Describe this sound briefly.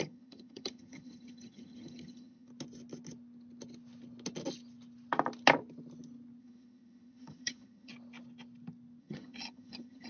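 Screwdriver and small metal and plastic parts clicking and clinking as a string trimmer's carburetor is unscrewed and pulled off the engine.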